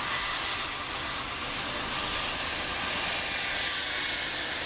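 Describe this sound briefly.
Canadian Pacific GE ES44AC and AC4400CW diesel-electric locomotives standing with their diesels running at Run 8, a loud steady rumble.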